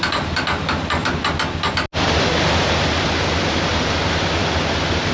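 Rapid, regular clicking, about six clicks a second, that breaks off abruptly about one and a half seconds in. It is followed by a steady rush of water pouring through the staircase lock's open paddles.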